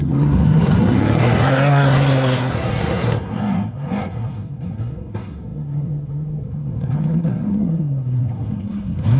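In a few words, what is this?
engine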